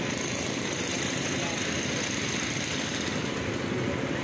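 Approaching train's locomotive running with a steady, rattling rumble.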